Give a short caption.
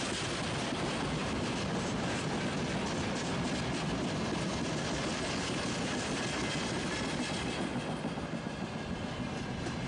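Freight train of railway tank cars rolling steadily past, their wheels clattering over the rail joints with a continuous rumble.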